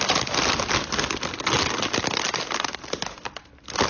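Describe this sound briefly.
Plastic potato-chip bag crinkling and rustling as it is handled and opened, in dense crackly bursts.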